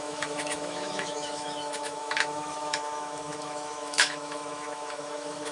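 Light clicks and knocks of wooden blocks and small hand tools handled on a wooden table saw sled, with one sharper knock a little past three and a half seconds in, over a steady hum of several tones.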